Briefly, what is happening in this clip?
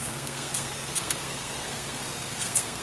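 Thread being wound and pulled tight around a model airplane's wooden motor stick to bind on the thrust bearing: faint, irregular small ticks and rasps, a dozen or so.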